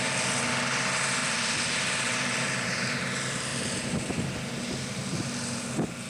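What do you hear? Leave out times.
Deutz-Fahr M35.70 combine harvester running steadily with its unloading auger engaged, a constant engine and machinery drone.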